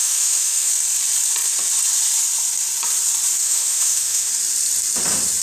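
Chopped tomatoes sizzling in a hot pot as they cook down, a steady hiss, with light knocks of a wooden spatula stirring them against the pot and a louder bump about four and a half seconds in.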